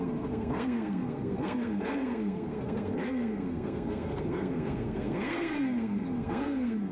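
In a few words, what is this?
motorcycle engine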